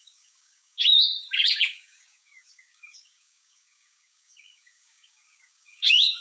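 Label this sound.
bird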